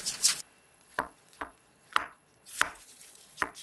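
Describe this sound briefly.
A bowl of bibimbap being dressed and stirred.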